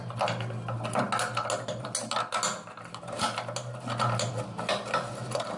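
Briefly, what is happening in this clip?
Hand tools clicking, tapping and scraping against metal pipe fittings under a washbasin: many irregular sharp clinks, with a steady low hum underneath for much of the time.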